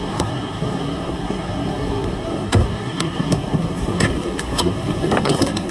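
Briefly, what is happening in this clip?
Scattered sharp clicks and plastic rattles as trim-clip pliers work the plastic push-pin retainers and a lower dash trim panel comes loose.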